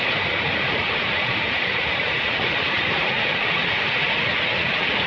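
Ocean surf washing onto a beach: a steady rush of waves with no distinct breaks.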